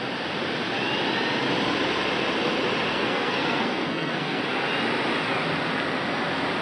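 City street ambience at night: a steady wash of traffic noise from passing vehicles, swelling slightly about half a second in.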